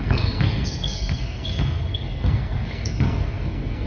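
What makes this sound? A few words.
basketball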